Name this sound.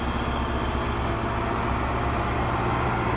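tractor engine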